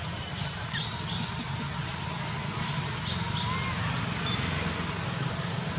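Outdoor ambience: a steady low rumble, with faint short squeaking or chirping calls now and then.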